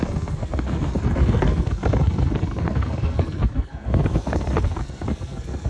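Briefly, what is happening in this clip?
Wind buffeting the microphone on a moving vehicle, over a steady low rumble with frequent short knocks and rattles from driving a rutted dirt track.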